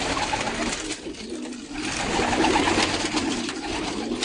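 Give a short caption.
A flock of domestic pigeons cooing in a loft, low coos repeating over one another without pause.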